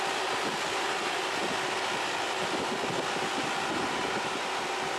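Menzi Muck A71 walking excavator's diesel engine running steadily as the machine moves off along the track.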